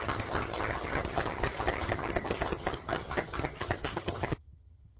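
Applause: many people clapping together, cut off abruptly about four seconds in.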